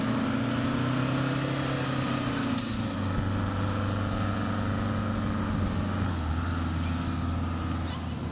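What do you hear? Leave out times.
1978 American LaFrance tiller ladder truck's 8V71 Detroit Diesel, a two-stroke V8, running as the truck drives.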